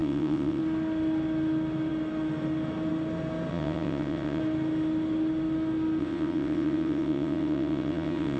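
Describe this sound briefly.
A Scag Windstorm stand-on leaf blower and a backpack leaf blower running together at full power, a steady engine-and-fan drone that holds the same pitch throughout.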